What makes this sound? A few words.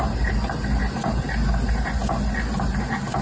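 model steam engine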